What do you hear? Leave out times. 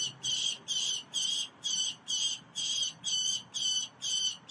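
Falcon calling.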